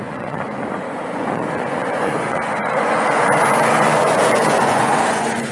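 Road traffic passing close by on a dual carriageway, a lorry's engine hum and tyre noise swelling to loudest about three and a half to four and a half seconds in as it goes past, then easing off.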